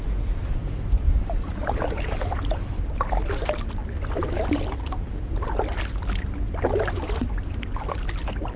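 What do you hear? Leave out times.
Kayak being paddled: the paddle blades dipping and water splashing and dripping off them in a continuous irregular run of small splashes.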